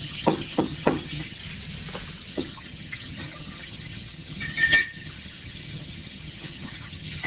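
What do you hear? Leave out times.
Tap water running over leafy greens in a steel basin, with a few sharp clanks.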